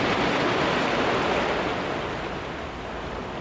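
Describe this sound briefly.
Sea waves washing on a shore.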